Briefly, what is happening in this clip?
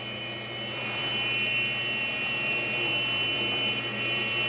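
A few clicks and knocks.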